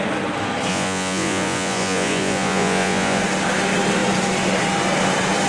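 Two-stage centrifugal pump and its variable-speed motor running with water rushing through the pipework, as the speed is brought up from about 330 to 660 rpm. A hiss comes in about half a second in and the sound grows slightly louder.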